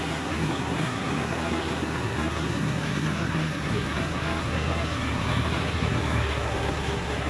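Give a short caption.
Sonalika DI 50 tractor's diesel engine running steadily under load, driving a rotavator that churns through wet paddy mud.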